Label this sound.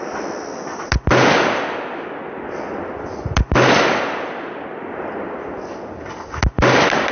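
rifle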